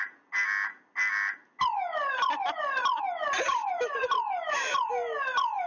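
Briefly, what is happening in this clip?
Car alarm cycling through its tone patterns: three short steady blasts.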